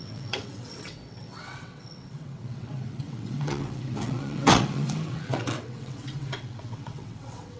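Wooden spoon stirring and scraping beef masala in an aluminium pressure-cooker pot as it is fried (bhuna), with irregular knocks of the spoon against the pot, the loudest about halfway through, over a steady low hum.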